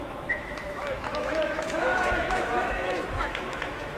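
Rugby players' shouts and calls on the pitch around a ruck, indistinct and overlapping, with a short high steady tone about half a second in.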